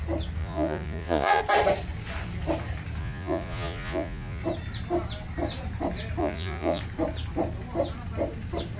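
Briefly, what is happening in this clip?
Domestic chickens clucking and calling over and over in short notes.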